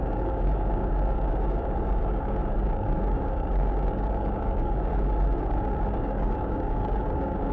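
Vehicle engine droning at a steady cruising speed, with a constant whine and low rumble mixed with tyre noise on a wet road, heard from inside the moving vehicle.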